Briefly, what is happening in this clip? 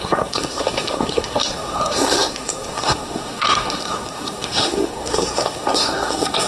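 Close-miked biting and chewing of lobster meat, with many scattered sharp clicks and crunches.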